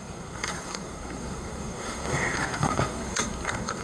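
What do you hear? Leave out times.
Scattered light plastic clicks and taps from a Trackmaster rocking-bucket toy wagon being handled on a table, its bucket tipped over on its pivot.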